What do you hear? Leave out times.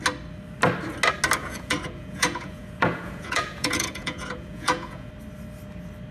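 Steel open-end wrenches clicking and clinking against the brass flare-nut fittings of a filter dryer as the nuts are tightened: an irregular string of sharp metallic clicks.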